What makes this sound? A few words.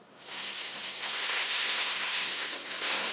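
plastic bag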